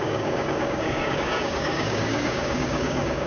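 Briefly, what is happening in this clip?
Metal lathe running with a cutting tool skimming the inner braking surface of a motorcycle wheel's brake drum: a steady machine hum with the scrape of the cut.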